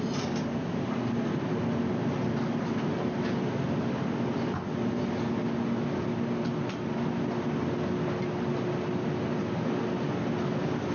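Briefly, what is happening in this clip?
Steady commercial-kitchen ventilation noise.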